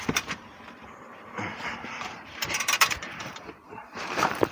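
Handling noise from a phone being moved about while it films: rustling with a few sharp clicks, heaviest in the middle and again near the end.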